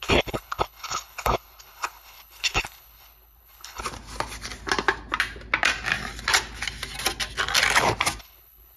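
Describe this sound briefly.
Plastic tub of cream cheese opened.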